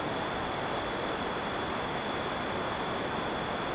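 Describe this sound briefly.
Insects calling.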